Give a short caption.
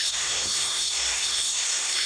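Electric angle grinder with a cutting disc slicing through a block of ice: a loud, steady high whine with grinding and scraping as the disc bites into the ice.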